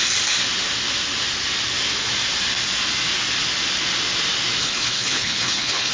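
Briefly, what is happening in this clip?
Plastic K'nex roller coaster cars rolling fast down the track.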